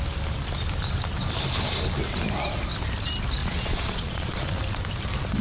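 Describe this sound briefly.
Steady rain falling on a lake, under a low rumble.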